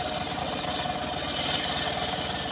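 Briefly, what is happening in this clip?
Homemade circular sawmill ripping a mahogany log: a steady machine drone with the hiss of the blade cutting wood.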